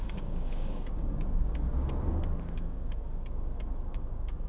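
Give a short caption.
Car engine and road noise heard from inside the moving car.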